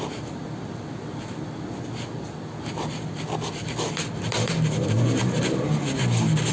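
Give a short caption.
Ballpoint pen writing on paper: faint scratching strokes, with a few sharp ticks as the pen tip touches down.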